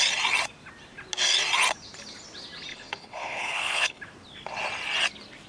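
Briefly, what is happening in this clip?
Steel parang blade being honed on the ceramic of a Work Sharp field sharpener, the fine final stage that brings the edge to keenness. It starts as a steady run of quick scraping strokes.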